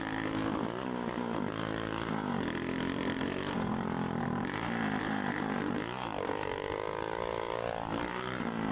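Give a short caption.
Small motorcycle engine running loud through a broken exhaust while riding, the revs rising and falling several times as the throttle is worked.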